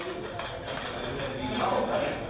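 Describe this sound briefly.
Several people talking over a run of scattered hard clacks and knocks.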